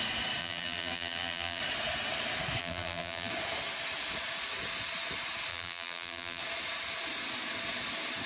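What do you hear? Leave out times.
A 10 hp cattle feed grinder running steadily while grinding feed: an even rushing noise with a constant mid-pitched tone beneath it.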